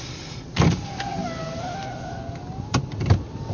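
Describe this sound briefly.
Car on Kumho all-weather tires driving through deep snow, heard from inside the cabin.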